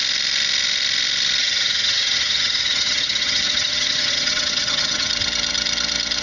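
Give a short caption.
Hand-made 1-inch-scale live steam traction engine running on compressed air, its exhaust beating steadily.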